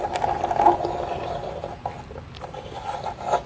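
A small die-cast toy delivery scooter rolled and scraped across a wooden tabletop by hand, giving a rough rolling rumble for about a second, then a few light clicks and taps as the toy is handled and set down.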